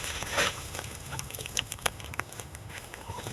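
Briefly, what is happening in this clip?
Water sloshing and lapping around a dog wading in a muddy canal.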